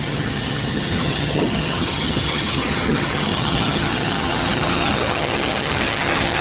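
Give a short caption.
Footsteps splashing through shallow floodwater.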